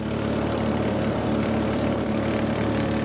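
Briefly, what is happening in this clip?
Small outboard motor driving a boat at a steady speed, a constant drone that holds one pitch, with a hiss of wind and water spray over it.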